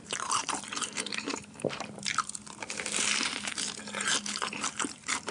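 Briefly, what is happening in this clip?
Close-miked eating: a run of crunching bites and chewing of a sauce-coated battered hot dog and chewy tteokbokki rice cakes.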